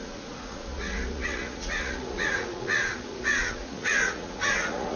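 American crow cawing from off-camera: a series of about nine harsh caws, roughly two a second, starting about half a second in.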